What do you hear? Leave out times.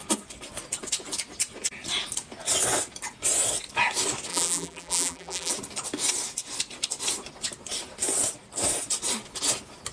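A person eating fast and noisily: rapid wet chewing and lip-smacking clicks, with hissing sucking sounds in places.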